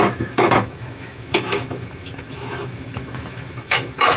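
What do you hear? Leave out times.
Metal kitchenware clattering.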